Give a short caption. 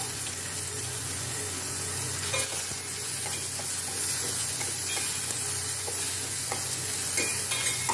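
Chopped vegetables sizzling in sesame oil in a metal pot, a steady frying hiss. A spoon stirs them, clicking against the pot now and then.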